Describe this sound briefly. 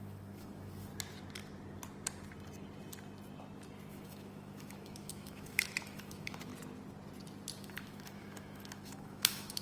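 Irregular light clicks and taps from a rugged phone and a wired earphone plug and cable being handled.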